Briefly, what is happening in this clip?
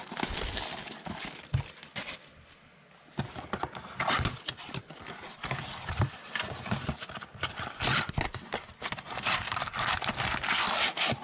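A 2020 Donruss football card box being torn open and its pack wrappers torn and crinkled: rustling, tearing paper and plastic in bursts.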